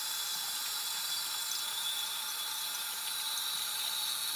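Fluidmaster 400A toilet fill valve open, water hissing steadily into the tank as it refills.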